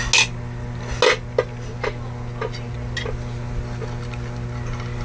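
Spoon clinking against a bowl and cooking pot as a small child serves herself: a handful of scattered clinks, the loudest about a second in, over a steady low hum.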